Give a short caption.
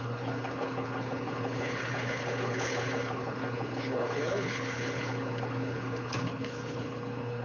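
Metal lathe running with a steady hum while a part is turned down in the chuck.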